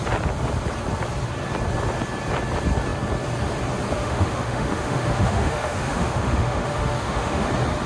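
Suzuki 140 outboard driving a 25-foot panga at speed, with water rushing and spraying along the hull and wind buffeting the microphone, a steady, unbroken rush of noise.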